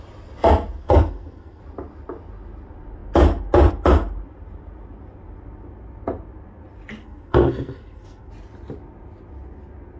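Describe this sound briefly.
Kitchenware handled at a sink: a short rush of running water.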